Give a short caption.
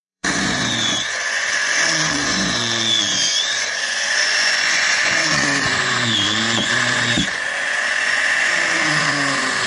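Angle grinder with a cutting disc running steadily as it cuts through the GRP (fibreglass) of a lifeboat's deck, with a constant high whine.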